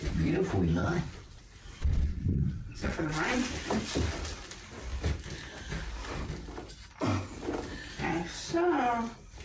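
Indistinct low talk in a small room, with one sharp knock about two seconds in, the loudest sound here.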